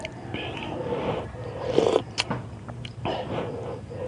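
Close-miked chewing and mouth sounds of someone eating rice and taro soup with a spoon. There are several sharp clicks, and a louder noisy burst about two seconds in.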